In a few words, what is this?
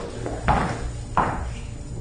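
footsteps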